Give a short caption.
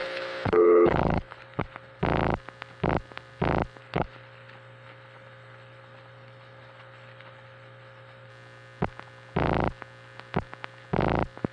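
Telephone line audio from a 1976 long-distance call: faint line hiss.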